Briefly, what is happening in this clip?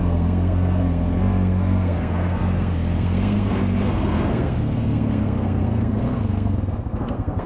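Honda 420 ATV's single-cylinder four-stroke engine running under way, its pitch rising and falling with the throttle.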